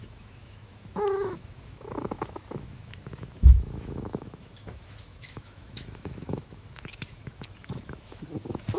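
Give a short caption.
An elderly calico cat right at the microphone, purring and giving a few short chirping meows.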